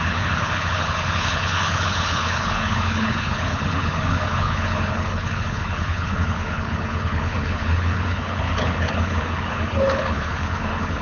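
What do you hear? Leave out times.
Caterpillar 320D RR excavator working.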